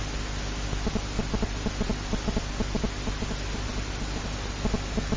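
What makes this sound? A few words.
static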